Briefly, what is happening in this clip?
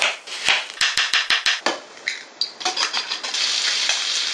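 Eggs being beaten in a glass bowl, the utensil clicking against the glass with a quick run of taps.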